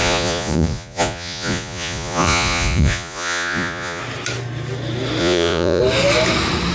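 Gas furnace inducer draft motor energised by the control board's self-test: after a few handling clicks and knocks, a low hum starts about three seconds in and a faint whine rises in pitch as the motor spins up.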